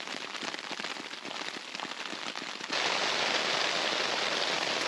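Rain pattering on a nylon tarp shelter, many separate drops ticking sharply. About three seconds in it switches abruptly to a louder, denser, even hiss of steady rain.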